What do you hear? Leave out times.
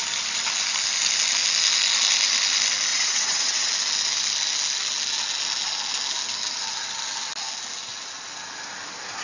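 Märklin H0 model trains running on stamped-metal M-track.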